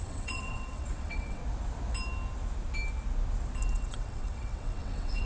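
Chimes tinkling now and then: scattered single ringing notes at several different pitches, over a faint steady low hum.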